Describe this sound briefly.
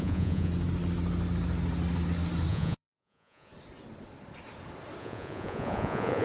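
Bell 206 JetRanger's two-bladed rotor and Allison 250 turboshaft running as the helicopter comes down from a low hover and sits on its skids: a steady rotor beat with a faint high turbine whine that sinks slightly in pitch.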